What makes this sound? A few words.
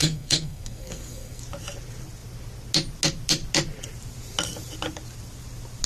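mallet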